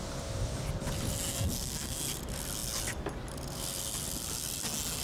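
Fishing reel being cranked, its gears whirring as line is wound in, in two spells with a short pause about three seconds in.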